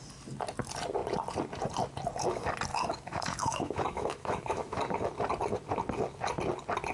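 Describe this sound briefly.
Close-miked chewing and biting of grilled octopus skewer pieces: a dense run of wet clicks and mouth smacks, with a few short pauses.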